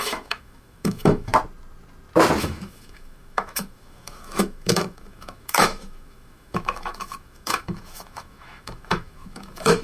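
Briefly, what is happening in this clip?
A hobby box of trading cards being opened and handled: cardboard sliding and scraping, with a series of sharp taps and knocks as the box parts and the card case are set down on the table.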